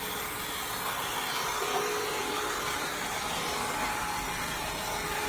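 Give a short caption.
Small electric motor and gears of an N scale Class B Shay's Searails PowerMAX power truck, whirring faintly and steadily as the model locomotive runs along the track.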